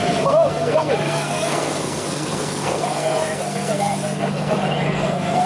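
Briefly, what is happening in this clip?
Steady low drone of a fire engine's motor and pump running at a fire scene, with voices in the background.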